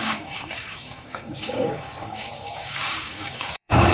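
Steady high-pitched insect chirring, with faint voices in the background. Near the end it cuts off abruptly, and a truck engine is heard idling, much louder.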